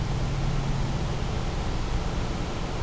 Sound effects > Vehicles
20250612-00h25 Albi Mosquito spray van - H5 XY upper window.
Subject : A truck spraying pyrethroid in the street due to someone catching the dengue fever in the area by an "asian tiger mosquito". Recorded from a first floor (GB) window. Date YMD : 2025 June night if 11-12 starting 00:25 (truck passes in front near 00:57) Location : Albi 81000 Tarn Occitanie France. Hardware : Zoom H5 XY. Weather : Clear sky, no wind. Processing : Trimmed and normalised in Audacity. Notes : There’s a parallel recording using a Zoom starting/finishing exact same time.
Albi, Tarn, street, Zoom-brand, June, spraying, 2025, anti-mosquito, 81000, field-recording, spray, ARS, pyrethroid, night, chemicals, truck, XY, H5, Altopictus